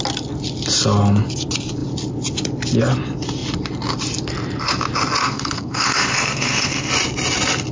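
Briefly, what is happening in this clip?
Folding-knife blade slicing through cardboard.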